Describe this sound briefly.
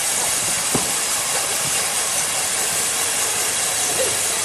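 Steady hissing noise of running sawmill machinery.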